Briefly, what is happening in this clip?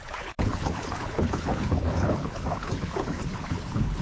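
Water rushing over a shallow riffle past a kayak, with wind rumbling on the microphone.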